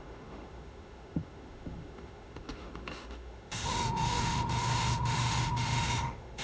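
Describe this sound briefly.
Black paint being sprayed onto a masked plastic model truck cab.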